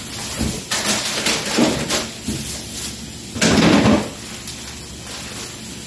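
Rummaging in a refrigerator's lower shelves and drawers: a few scattered knocks and clunks, then a louder, longer clatter about four seconds in.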